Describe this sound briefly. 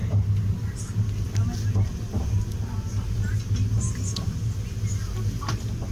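Steady low rumble of a moving express train, heard from inside a passenger coach.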